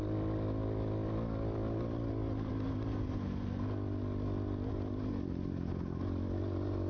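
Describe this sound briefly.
250cc dirt bike engine heard close up from the rider's helmet camera, revving up and dropping back again and again as the bike accelerates through the gears.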